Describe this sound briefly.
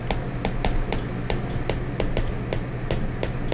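Stylus tip tapping on an iPad's glass screen during handwriting.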